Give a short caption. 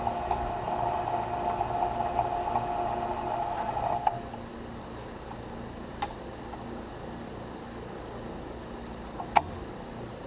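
Vertical milling machine's end mill cutting a flat on the head of a shoulder bolt held in a chuck on an indexing head.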